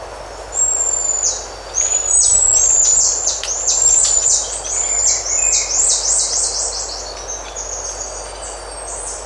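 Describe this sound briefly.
Buffy-headed marmosets giving high-pitched contact calls.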